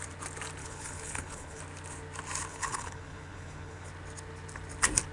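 Light rustling and crinkling of adhesive tape and plastic being handled, with two quick knocks about four and a half seconds in, over a steady low hum.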